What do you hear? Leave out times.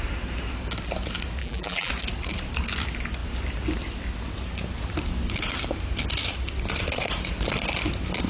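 A Cavalier King Charles Spaniel crunching and gnawing on a microwaved K9 Highland cheese dog chew.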